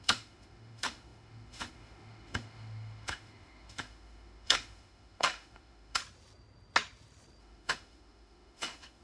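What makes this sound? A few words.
hoe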